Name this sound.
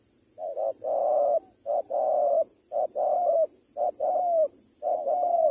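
dove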